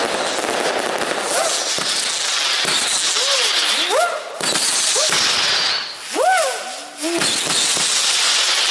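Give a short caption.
Daytime fireworks battery firing continuously: dense crackling and bangs from coloured-smoke comets and shells.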